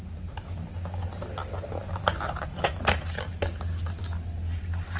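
Stiff plastic lid being lifted off a self-heating instant rice box: irregular clicks and crackles of the moulded plastic, busiest in the middle, over a steady low hum.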